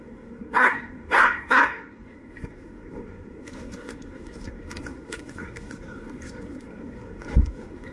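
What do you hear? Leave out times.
A puppy barking: six sharp barks in two sets of three.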